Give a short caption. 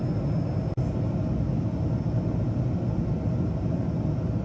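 Steady low rumble of a Boeing 777's engines and rushing air heard inside the passenger cabin, with a faint high whine above it.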